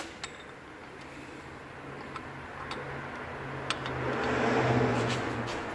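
Scattered light metallic clicks and taps as oil-dipped valve lifters are handled and set into the cylinder head's lifter bores. Under them a low hum swells about four seconds in and eases off near the end.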